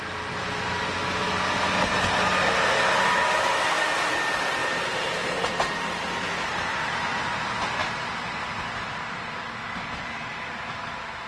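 Mizushima Rinkai Railway MRT300 diesel railcar passing close by. Its engine and running noise grow to their loudest about two and a half seconds in, then fade as it pulls away, with a few short wheel clacks around the middle.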